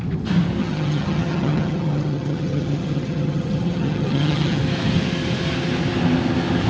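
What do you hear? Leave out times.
A boatyard engine running steadily.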